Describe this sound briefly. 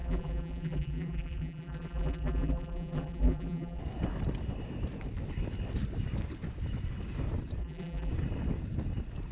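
Wind buffeting the microphone of a camera on a downhill mountain bike at speed, over a steady rumble of knobby tyres on a dirt trail. The bike rattles and knocks over bumps all through.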